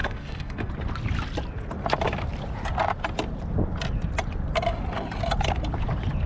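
Wind rumbling on the microphone on a kayak on open water, with a scatter of small clicks and rattles from fishing tackle being handled and a couple of brief squeaks midway.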